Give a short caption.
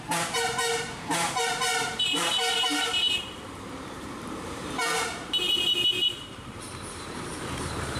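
A bus horn sounded in a quick series of short toots.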